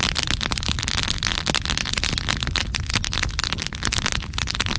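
Wood campfire crackling, with frequent irregular sharp snaps and pops.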